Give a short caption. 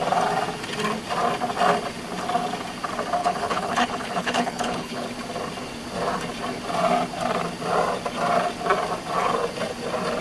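Homemade pen-plotter drawing machine running: its drive motors hum and whine in steady pitched tones that swell and fade in short spurts as the pen arm moves, fast on straight lines and slow on curves.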